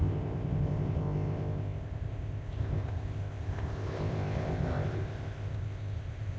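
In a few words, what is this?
car engine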